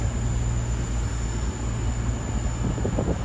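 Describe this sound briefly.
High Speed Train with Class 43 diesel power cars moving slowly through the station.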